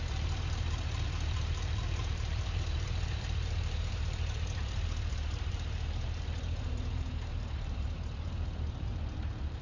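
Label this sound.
truck engine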